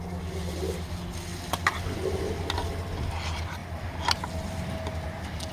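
Spoons clinking and scraping on plates and a pan during a meal: scattered sharp clinks, the loudest about one and a half seconds in and again about four seconds in, over a steady low hum.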